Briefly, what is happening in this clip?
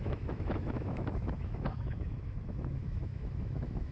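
Wind buffeting the microphone of a moving motor scooter: a heavy, continuous low rumble with gusty crackle.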